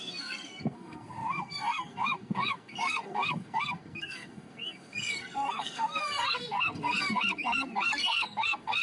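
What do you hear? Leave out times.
A flock of gulls calling close by.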